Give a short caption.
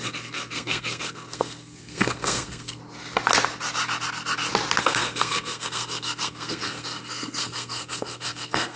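Marker tip scratching over paper in quick, dense back-and-forth strokes as an area is coloured in.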